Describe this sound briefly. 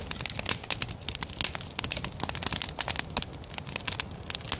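Wood campfire crackling steadily, with many irregular sharp snaps.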